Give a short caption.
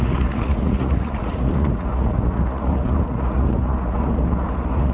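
Wind rushing over the microphone and the rumble of a mountain bike riding over cracked, patched asphalt, with a few sharp clicks and rattles from the bumps.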